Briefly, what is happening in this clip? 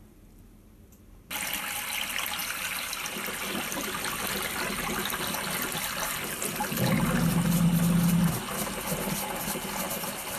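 A few light clicks as the rusty rake head is handled in the electrolysis bath.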